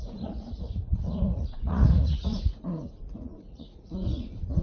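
Caucasian Shepherd puppies whimpering in many short, squeaky calls that overlap one another, loudest about two seconds in.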